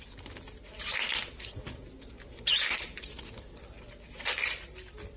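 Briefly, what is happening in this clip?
Tough outer leaves of an artichoke being snapped and torn off by hand.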